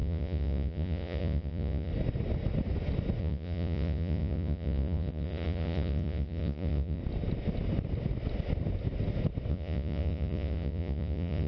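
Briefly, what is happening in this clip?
Wind buffeting the microphone of a camera mounted on the tank cover of a BMW K1600GTL motorcycle under way, a steady low rumble, with the bike's inline-six engine running beneath it.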